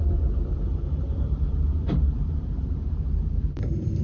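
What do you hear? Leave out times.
Low, steady rumble of a motor vehicle running, engine and road noise, with a few sharp clicks.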